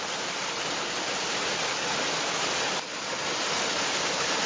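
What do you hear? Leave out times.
Waterfall pouring down rock into a plunge pool.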